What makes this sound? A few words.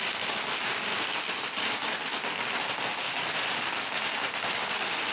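firecrackers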